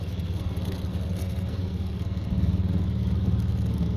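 Small gasoline engine of a farm utility vehicle running as it drives along, a steady low rumble that grows louder a little past halfway through.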